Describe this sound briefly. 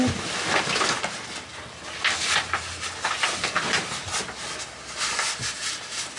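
Rustling and scraping of a heavy nylon canoe pack and its webbing straps as it is shouldered and the tumpline is pulled over the head, with scattered soft knocks and clicks of handling.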